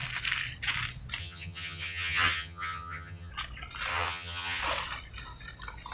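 A small knife scraping and digging into soft, rain-soaked soil and wet leaf litter, with irregular scratches and rustles.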